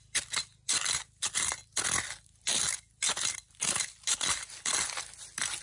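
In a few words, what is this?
trowel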